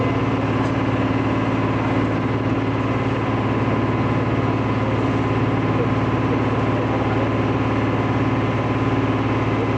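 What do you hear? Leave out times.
Boat engine running steadily as the boat moves across the water: a loud, constant drone with a steady higher whine, heard from on board.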